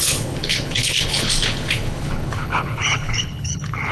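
A dog making a run of short breathy noises, then a few short, high, squeaky sounds near the end.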